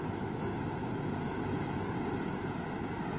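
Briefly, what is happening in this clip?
Steady hiss with a faint low hum, the background noise of an old video recording, with no distinct sound events.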